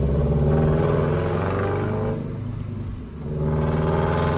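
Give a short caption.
The flat-four boxer engine of a Toyota GR86/Subaru BRZ, fitted with unequal-length Tomei headers and running catless, gives its uneven boxer rumble under hard acceleration.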